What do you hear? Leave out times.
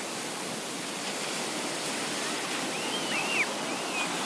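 Ocean surf breaking on a sandy beach: a steady rushing wash of waves.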